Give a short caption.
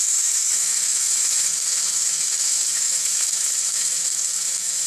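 Pork belly slices sizzling on a hot griddle plate.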